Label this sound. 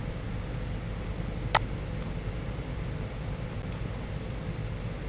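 click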